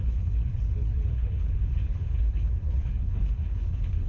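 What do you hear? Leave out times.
Steady low rumble of wind buffeting the microphone, with faint voices calling from the field at times and a few short, sharp clicks.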